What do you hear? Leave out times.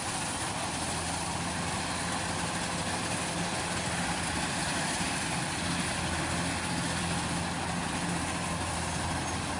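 Kubota DC-105X rice combine harvester running steadily under load while cutting and threshing ripe rice: a constant diesel engine drone with the machine's threshing noise over it.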